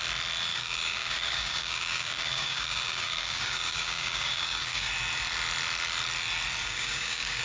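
Electric dog grooming clippers with a number 10 blade running steadily as they shave a dog's body coat short.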